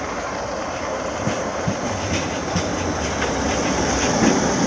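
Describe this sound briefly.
Merseyrail electric train pulling into the station, its running and brake noise growing steadily louder.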